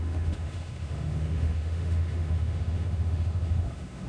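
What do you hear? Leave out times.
A low engine rumble that swells and eases several times.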